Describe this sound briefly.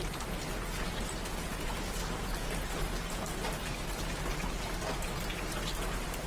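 Steady rain falling, an even hiss dotted with many sharp ticks of single drops striking.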